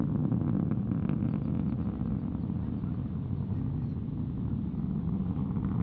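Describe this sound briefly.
Distant rumble of the SpaceX Starship SN11 rocket launch heard through thick fog.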